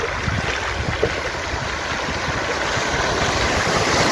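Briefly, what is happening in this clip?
Floodwater running along a flooded street: a steady rushing wash of water over an uneven low rumble.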